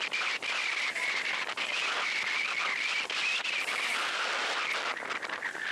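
Wind buffeting the camera microphone on a sailing yacht under way, a loud steady rush with dense crackling pops, over the hiss of water along the hull.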